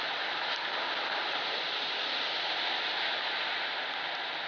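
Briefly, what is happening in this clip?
Swollen Snoqualmie River running fast near flood stage.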